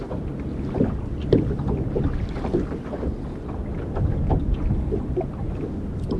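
Water lapping and slapping irregularly against the hull of a small hand-rowed boat, over a steady rumble of wind on the microphone.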